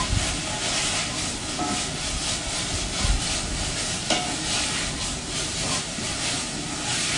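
Sliced onions sizzling gently in olive oil in a pot as a wooden spoon stirs them, with repeated scraping strokes and a few light knocks of the spoon. The onions are being sweated, nearly translucent but not browned.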